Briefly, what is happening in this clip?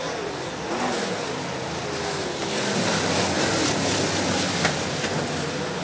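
Several dirt-track modified race cars running at speed together, their engines gliding up and down in pitch as they pass. The sound swells and eases as the pack comes around and moves off.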